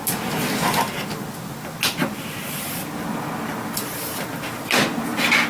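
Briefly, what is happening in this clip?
Wooden craft stick pressed and rubbed along the folded paper edges of a switch plate cover.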